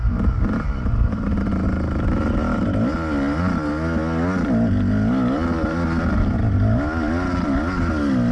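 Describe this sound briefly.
Kawasaki KDX220 dirt bike's single-cylinder two-stroke engine under riding load, its pitch rising and falling continuously as the throttle opens and closes, with several brief drops where the throttle is shut off.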